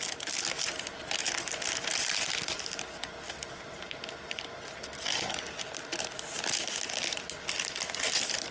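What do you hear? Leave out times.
Hand scissors snipping in short runs of quick cuts, mixed with the crinkle and rustle of paper pattern sheets and fabric being handled and shifted, in bursts with brief lulls between.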